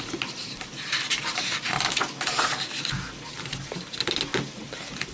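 Page of a picture book being turned: paper rustling and sliding, with scattered small crackles and clicks from an open fire.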